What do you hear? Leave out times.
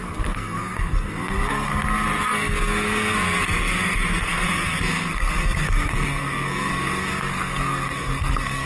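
Snowmobile engine running under load through deep powder, its pitch rising and falling as the throttle works, with occasional thumps from the sled bouncing over the snow.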